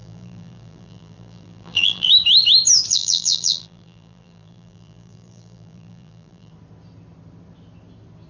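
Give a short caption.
Papa-capim seedeater singing.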